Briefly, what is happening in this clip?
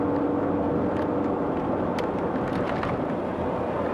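Car driving on the road, heard from inside the cabin: a steady mix of engine hum and road noise with engine tones that drift slightly in pitch.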